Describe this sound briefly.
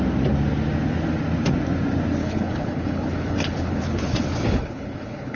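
Car engine idling steadily while parked, heard from inside the cabin.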